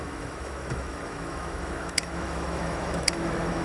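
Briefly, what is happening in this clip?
Steady low hum and hiss of background noise.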